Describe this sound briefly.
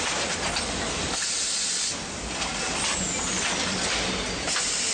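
VCP 991 net-welding bagging machine running steadily.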